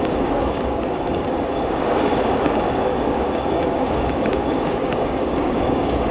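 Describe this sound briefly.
PHX Sky Train, a driverless rubber-tyred people mover, running at steady speed on its concrete guideway, heard from inside the car. A constant rumble with a few faint, steady whining tones over it.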